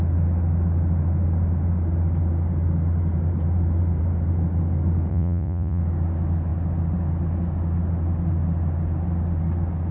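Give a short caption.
Steady, deep cabin drone inside a Boeing 737-700 airliner.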